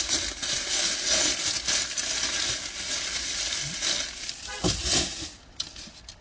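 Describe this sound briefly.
Rustling and crinkling as things are handled and rummaged through inside a car.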